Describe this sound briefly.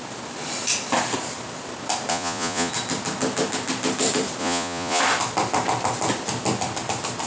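Pen writing cursive on a manila folder over a wooden table.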